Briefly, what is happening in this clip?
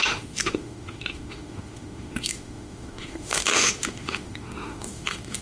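Soft, close-miked chewing and mouth sounds of a person eating forkfuls of funnel cake with strawberries and whipped cream. Many short, quiet clicks are scattered through it.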